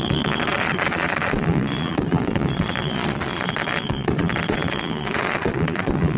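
Aerial fireworks going off: about ten sharp bangs of bursting shells at irregular intervals, with dense crackling between them.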